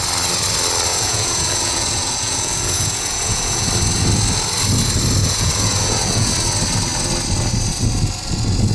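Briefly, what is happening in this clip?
E-flite Blade CP Pro electric RC helicopter in flight: the high-pitched whine of its Feigao brushless motor and gears with rotor noise, the pitch sliding up and down as it passes and manoeuvres. Wind buffets the microphone with a low rumble underneath.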